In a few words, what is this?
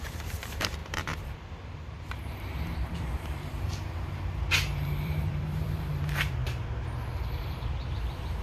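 vehicle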